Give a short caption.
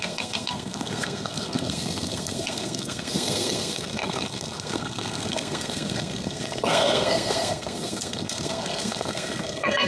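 Thick curry being spooned out of a cast-iron Dutch oven: wet, pouring sounds.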